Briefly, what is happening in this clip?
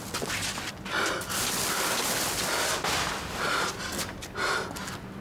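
A man's heavy breathing.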